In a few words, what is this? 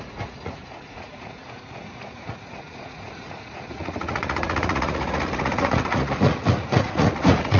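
rock crusher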